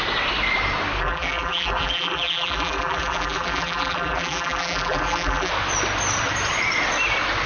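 Woodland songbirds singing: short whistled notes and quick trills from several birds, with a few high phrases near the end, over a steady background hiss.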